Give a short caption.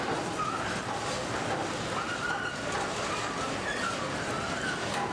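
Olive oil mill machinery running with a steady, loud mechanical din.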